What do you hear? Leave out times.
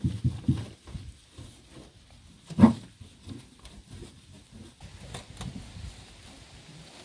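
Hand-cranked seaming tool turning a metal lid onto a glass jar, with scattered small metal clicks and scrapes.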